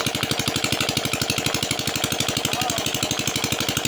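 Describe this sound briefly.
A small engine running steadily at a constant speed, with a fast, even putter.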